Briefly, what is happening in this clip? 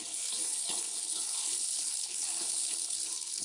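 Sweet corn kernels with sliced chillies, shallots and garlic sizzling in hot oil in a wok, with a metal spatula scraping and knocking against the pan as they are stirred.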